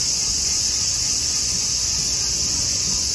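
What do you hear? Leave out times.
Steady high-pitched drone of a summer cicada chorus.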